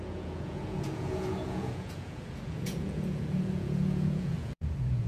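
A motor vehicle engine running, its pitch rising and falling as it revs, with the sound cutting out for an instant about four and a half seconds in.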